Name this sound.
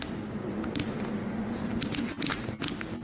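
clicks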